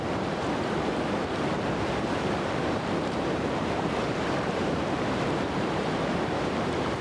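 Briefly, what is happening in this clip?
Whitewater river rapids rushing.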